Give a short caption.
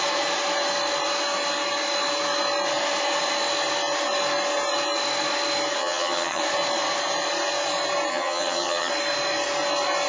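Handheld electric paint sprayer running without a break as it sprays a coat of paint onto a wooden cabinet, a steady hiss with a constant whine in it.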